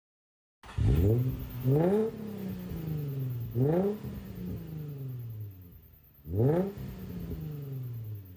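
2004 Nissan 350Z's 3.5-litre V6 firing up about a second in, then blipped three times through the dual exhaust, each rev falling back to idle. Thick vapour from both tailpipes marks it as a cold start.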